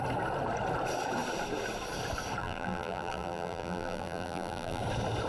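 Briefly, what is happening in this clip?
Scuba diver breathing through a regulator underwater.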